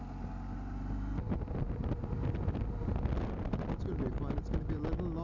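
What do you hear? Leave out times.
BMW R1200 GS boxer-twin motorcycle pulling away and gathering speed.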